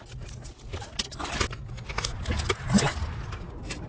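Irregular small clicks and rattles of a plastic wiring-harness clip and its bracket being handled under a pickup's rear axle, as it is pushed and worked by hand to snap it back into place.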